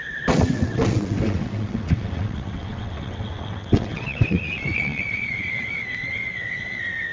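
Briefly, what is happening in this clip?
Aerial firework shells bursting with sharp bangs that trail into a low rumble, four big ones among many smaller pops and crackles.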